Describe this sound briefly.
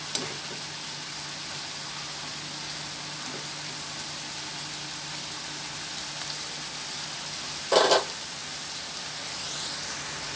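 Pork and liver with green chilies sizzling steadily in a frying pan.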